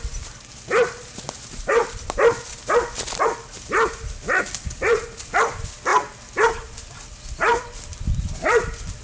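Pig dog baying at a goat it has bailed up: a steady run of single loud barks, about two a second, with a slightly longer pause near the end.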